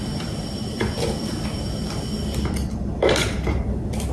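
A single sharp knock of a wooden stick against the waffle iron's grid plate about three seconds in, with a smaller tap about a second in, as a stuck waffle is pried loose; otherwise quiet room tone.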